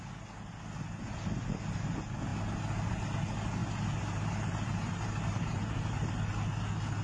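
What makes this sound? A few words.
machinery engine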